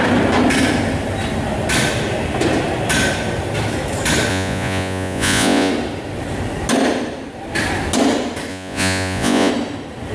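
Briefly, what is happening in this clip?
Hammering in a vehicle workshop.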